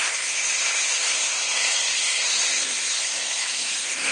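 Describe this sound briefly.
Bosch angle grinder with a thin cutting disc running continuously and cutting through aluminium plate. Its whine sags in pitch a few times as the disc bites harder, with louder grinding noise each time.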